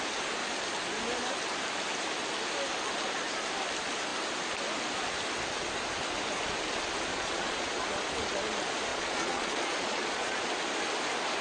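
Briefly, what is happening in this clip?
Heavy rain pouring steadily, an even hiss of drops falling on river water.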